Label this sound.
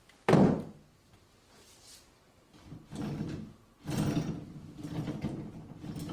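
power tools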